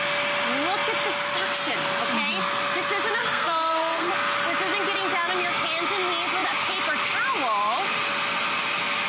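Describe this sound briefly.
Bissell Spot Clean Pro portable carpet deep cleaner running, a steady motor whine with the hiss of suction as its hand tool sprays and pulls water out of the carpet.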